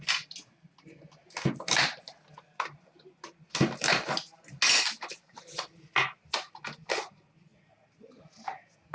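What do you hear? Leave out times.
Hands opening a sealed hockey trading-card box: wrapping crinkling and tearing, with sharp clicks and knocks as the lid and the inner case are handled and set down on a glass counter. The sounds come irregularly, with a few short pauses.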